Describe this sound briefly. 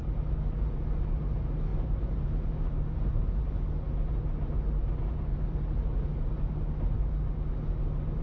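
Car driving steadily, heard from inside the cabin: a constant low rumble of tyres and engine with a steady low hum.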